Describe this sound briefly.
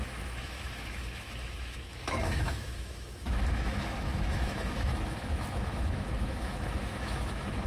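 Sugar and oligosaccharide syrup bubbling in a wok as it is stirred with a silicone spatula.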